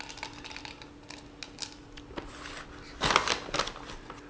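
Bits of bacon dropped by hand into a small metal baking pan, a scatter of light ticks and clicks, with a louder rustle of the plastic bacon bag about three seconds in. A faint steady hum runs underneath.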